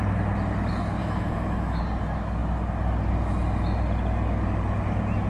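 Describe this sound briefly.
A workboat's engine running steadily with a low hum as the boat tows a dredging plough.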